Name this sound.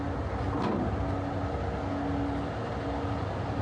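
truck engine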